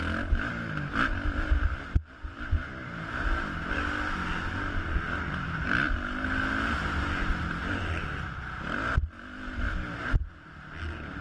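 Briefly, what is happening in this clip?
Dirt bike engine revving up and down over and over as it is ridden around a motocross track, heard from the bike itself, with occasional knocks from the bike over bumps.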